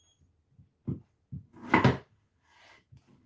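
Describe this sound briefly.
Chef's knife cutting raw potatoes on a wooden chopping board: scattered knocks of the blade on the board.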